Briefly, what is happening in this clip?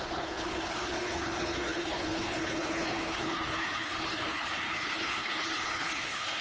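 Airbus A300 freighter's two turbofan engines running at low taxi power as the airliner rolls along the ground: a steady jet whine whose tones drift slowly up and down in pitch over a continuous rush of noise.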